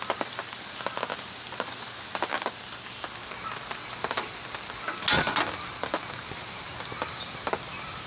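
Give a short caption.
Rain dripping steadily off a camping tarp with birds chirping faintly.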